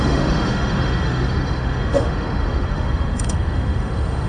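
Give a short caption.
City road traffic with a steady low engine rumble.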